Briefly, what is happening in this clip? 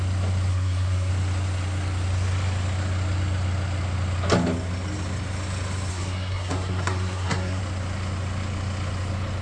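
John Deere 310SL backhoe loader's diesel engine running steadily while the hydraulics move the backhoe boom and bucket, with a few sharp metal clunks from the backhoe.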